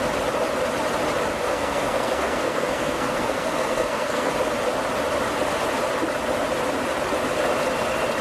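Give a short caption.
Shallow water running and splashing over rocks in a landscaped stream.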